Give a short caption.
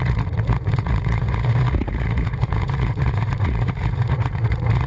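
Steady, loud wind rumble on a bicycle handlebar camera's microphone as the bike rides along in a group, with road and tyre noise from the wet pavement mixed in.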